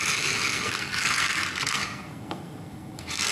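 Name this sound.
toy robot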